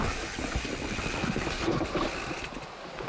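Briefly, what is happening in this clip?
Propain Spindrift enduro mountain bike ridden fast down a dirt forest trail: a steady rolling noise of tyres over dirt and roots, broken by many quick knocks and rattles as the bike hits the rough ground.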